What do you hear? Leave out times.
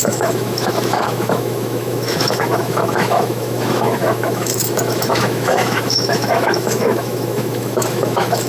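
A dog mouthing and nibbling at a kitten in play: quiet, irregular clicks, scuffs and rustles of bedding.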